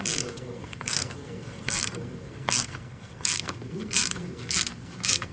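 Ratchet wrench clicking in short strokes, about one a second and a little quicker near the end, as it turns the forcing screw of a three-jaw gear puller drawing the field coil off a car air-conditioning compressor.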